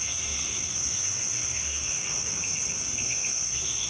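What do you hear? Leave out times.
Steady high-pitched insect chorus, with birds calling over it.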